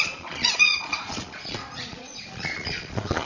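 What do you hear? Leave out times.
Kong Squeeze rubber squeaky ball squeaked over and over as dogs chew it, in quick, irregular runs of short high squeaks.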